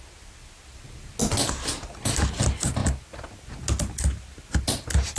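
Typing on a computer keyboard: irregular keystroke clicks that begin about one and a half seconds in and run in quick uneven bunches.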